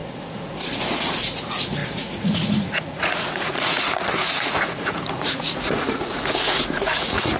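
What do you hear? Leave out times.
Pug puppy playing: rustling and scratching on carpet and rugs in short irregular bursts.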